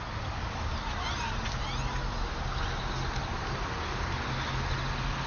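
Busy parking-lot ambience: a steady low rumble of traffic, with scattered short, rising calls from a large flock of blackbirds wheeling overhead, clearest between one and two and a half seconds in.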